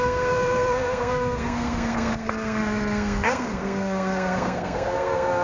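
Yamaha XJ6 motorcycle's inline-four engine running at steady revs while riding, with wind rumble on the microphone. About three and a half seconds in, the revs briefly rise and fall, then hold a little higher.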